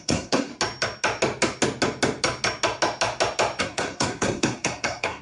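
Hammer tapping rapidly and steadily on a steel socket, about six taps a second, driving a milling machine's quill return clock spring into its slot. The taps stop near the end.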